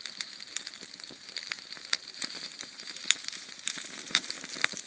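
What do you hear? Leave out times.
Embers of a burned-down bonfire crackling: irregular sharp pops and ticks over a faint hiss.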